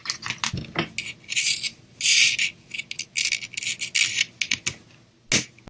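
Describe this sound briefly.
Scratchy rustling from a handled earphone-headset cable and microphone, in short irregular bursts.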